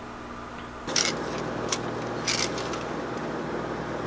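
A steady low hum with a few brief scrapes and rustles of handling, from about a second in, as a tape measure is set across wooden attic joists.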